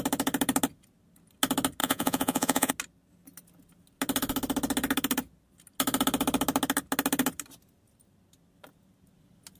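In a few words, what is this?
hammer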